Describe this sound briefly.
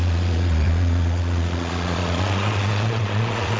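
Engines of slow road traffic passing: a jeep, a truck and motorcycles.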